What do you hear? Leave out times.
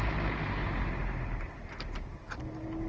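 Restored 1970s JET Nobility 16-inch desk fan started up: two clicks.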